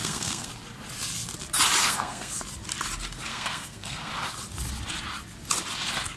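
Fingers pushing into and stirring dry, powdery red dirt: a series of soft gritty hisses and crunches, about one a second, the loudest about one and a half seconds in.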